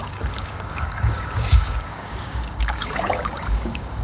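Canoe paddle strokes, a wooden paddle dipping and pulling through the water, over a low, uneven rumble.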